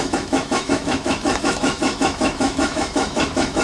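A rubber novelty eraser shaped like an In-N-Out burger, rubbed hard back and forth over pencil lines on paper: a steady run of quick scrubbing strokes, about five a second.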